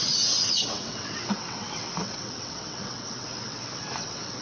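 Insects droning in one steady high note, with a brief loud hissing burst lasting under a second at the start and a few faint clicks later.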